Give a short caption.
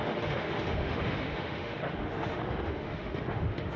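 New Year's Eve fireworks going off all over the city at once: a continuous deep rumble of distant booms with dense, sharp bangs and crackling throughout.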